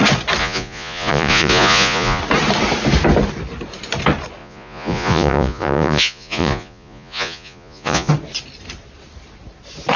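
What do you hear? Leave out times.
Rustling and crinkling of a kraft-paper shopping bag and its tissue-paper wrapping while clothes are unpacked. Light knocks and taps of handling on the table come through.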